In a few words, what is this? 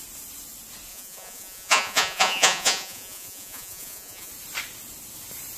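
welding torch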